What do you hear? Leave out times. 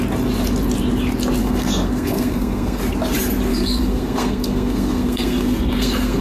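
Hand-eating sounds: fingers squishing rice and curry on a steel plate, with wet chewing and mouth clicks, over a steady low hum.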